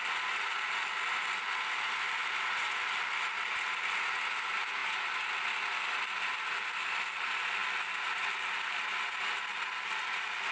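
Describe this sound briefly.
10 mm end mill in a milling machine cutting 4340 chromoly steel at 900 rpm, half a millimetre deep per pass, tracing a circular groove: a loud, steady cutting noise with a constant whine.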